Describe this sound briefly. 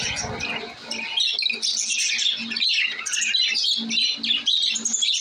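A flock of budgerigars chirping and chattering, many high calls overlapping without a break.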